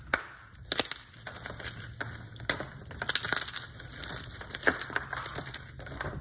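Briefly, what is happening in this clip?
Hard blocks of Z-Athletic gym chalk crushed and squeezed by bare hands.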